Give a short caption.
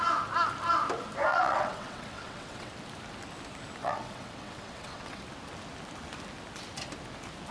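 Crows cawing.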